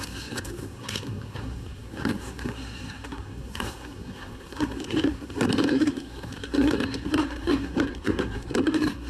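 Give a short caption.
Crushed ice crunching as it is chewed, in quick runs of sharp crunches, close to the microphone, with a metal spoon scraping and scooping ice in the bowl.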